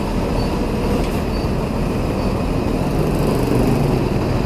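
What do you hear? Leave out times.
Road traffic heard from a motorcycle in stop-and-go traffic: a city bus running just ahead, over a steady low rumble of surrounding vehicles.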